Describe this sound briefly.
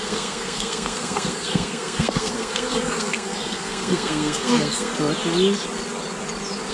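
Honey bees buzzing steadily around an opened hive and a frame of comb, with a few sharp clicks.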